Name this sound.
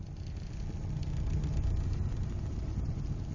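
rumble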